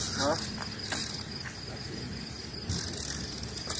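Crickets chirping steadily, a faint high-pitched drone.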